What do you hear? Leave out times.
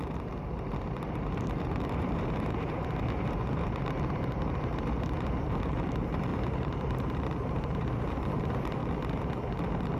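Steady rumble of road travel heard from a moving vehicle on a city street, with wind rumbling on the microphone.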